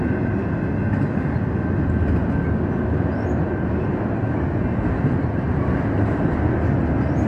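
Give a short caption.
Empty autorack freight cars rolling steadily past: a continuous rumble and rattle of steel wheels on rail, with faint clicks and a faint steady high whine.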